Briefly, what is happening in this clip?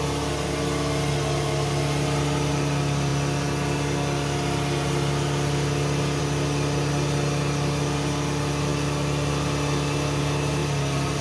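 Old log skidder's diesel engine running steadily, heard from the operator's cab, its pitch rising and falling slightly a few times as it works.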